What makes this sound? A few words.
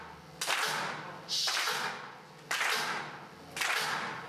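clapping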